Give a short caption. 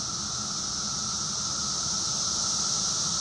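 Loud chorus of 17-year periodical cicadas: a steady, high-pitched droning whine that holds without a break.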